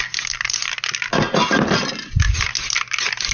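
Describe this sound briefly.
Aerosol spray-paint can hissing in irregular short and longer bursts as paint is sprayed onto the board.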